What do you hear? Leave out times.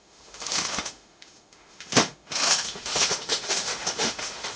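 Plastic wet-wipe packet crinkling and rustling in bursts as wipes are pulled out.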